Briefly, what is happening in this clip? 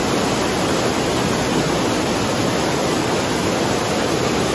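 Waterfall pouring into a rocky pool, a steady loud rush of water.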